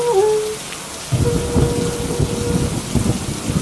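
A held wind-instrument note from the background score bends upward and stops within the first second. After a short dip, a low, irregular rumble like thunder fills the rest, with a faint steady high note held over its middle.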